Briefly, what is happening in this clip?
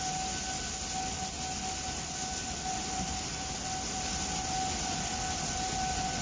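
Outdoor tornado warning siren sounding one steady tone, its pitch holding level, over heavy rain pouring down.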